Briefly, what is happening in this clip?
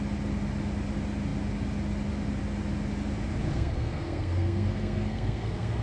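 Scania K310UA articulated bus's diesel engine heard from inside the passenger cabin, idling with a steady low hum.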